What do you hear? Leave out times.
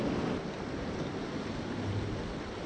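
Whitewater rapid rushing and splashing around an inflatable raft, with spray hitting the camera and a steady wash of noise.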